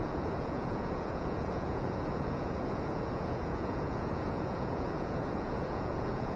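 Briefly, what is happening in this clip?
Water pouring over a river weir and churning in the pool below: a steady, unbroken roar, heaviest in the low and middle range, with no changes.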